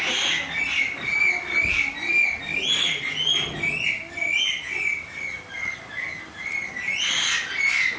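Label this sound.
animal calls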